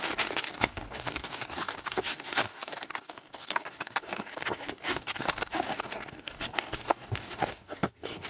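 Brown kraft-paper mailer being torn and ripped open by hand: a dense, irregular run of paper crackles and rips, with the paper crinkling as a paperback book is pulled out near the end.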